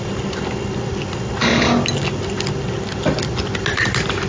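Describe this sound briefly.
A cat crunching dry kibble.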